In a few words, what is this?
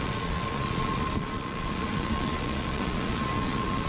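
machinery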